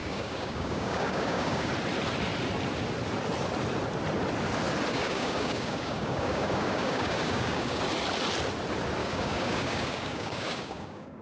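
Wind buffeting the microphone over the rush of sea water past the hull of a sailing yacht under sail, swelling and easing in surges. Near the end it drops suddenly to a much quieter hush.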